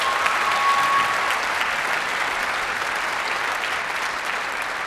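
Audience applauding, swelling in the first second and then holding steady, with a brief high steady whistle-like tone near the start.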